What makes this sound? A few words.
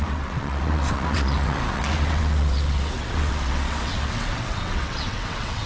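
car engine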